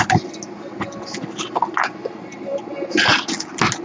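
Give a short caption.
Trading cards in plastic holders being handled in a cardboard storage box: scattered light clicks, taps and rustles.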